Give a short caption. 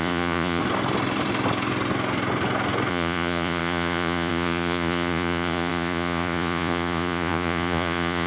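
A small river boat's engine running steadily under way, heard from on board.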